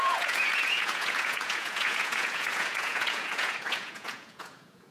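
Audience applauding, the clapping dying away after about four and a half seconds.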